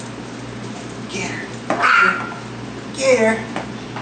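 Chihuahua puppy yipping: a faint short yelp, then a loud high yip about halfway through.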